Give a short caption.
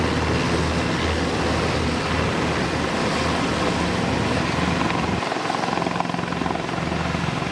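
An NH90 helicopter lifting off and climbing overhead. Its rotor blades make a steady chopping thud over a constant high turbine whine.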